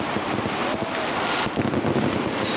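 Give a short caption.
Fireworks going off in quick succession: a dense, continuous run of bangs and crackles.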